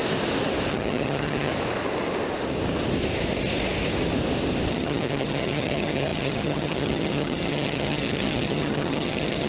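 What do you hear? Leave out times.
Wind rushing over a helmet-mounted camera's microphone in skydiving freefall: a loud, steady roar of noise.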